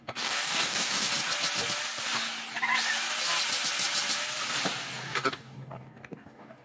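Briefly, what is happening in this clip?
A few sharp metallic knocks as steel flat-bar pieces are set into a motorcycle mag wheel.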